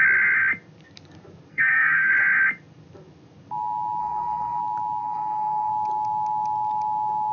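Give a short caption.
Recorded Emergency Alert System audio played back on a computer. Two short warbling bursts of SAME header data tones come in quick succession.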